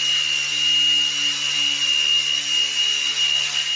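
Small electric RC helicopter, a 1/32 JetRanger scale body on Align T-Rex 150 mechanics, hovering. Its motors and rotors make a steady high-pitched whine with a rushing hiss.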